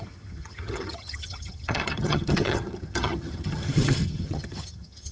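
Water splashing beside a kayak as a hooked spotted bass is brought to the boat and landed, in two loud bursts: a bigger one about one and a half seconds in and a shorter one about three and a half seconds in.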